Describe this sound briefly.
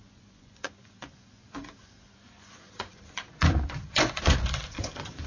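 Knocks and thumps of a wooden cabin door and joinery being handled and bumped, with scattered small clicks.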